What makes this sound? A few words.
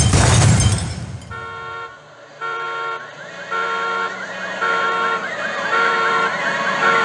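siren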